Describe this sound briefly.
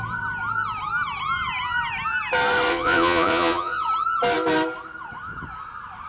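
Fire engine sirens wailing up and down.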